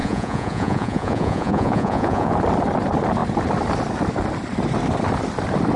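Sea waves breaking and washing around shoreline rocks, with wind rumbling on the microphone; the surf swells louder about one and a half seconds in.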